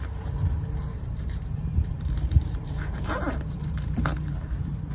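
Old plastic coolant expansion tank being handled and worked free of its rubber hoses: a sharp knock about halfway through and a couple of short squeaks just after, over a steady low hum.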